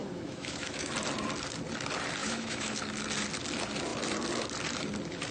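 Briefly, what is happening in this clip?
Clear plastic disposable gloves crinkling and rustling as hands toss marinated chicken pieces in a bowl of arrowroot powder. A steady run of small crackles and rustles.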